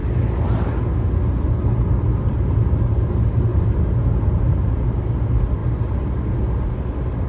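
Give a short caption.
Steady low road and engine rumble of a car being driven, heard from inside the cabin.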